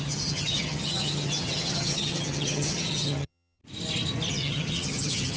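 Many caged songbirds chirping densely over a low, steady background rumble. The sound cuts out completely for a moment a little under three and a half seconds in, then the chirping carries on.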